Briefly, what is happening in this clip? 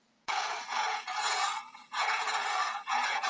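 Leopard's sawing call.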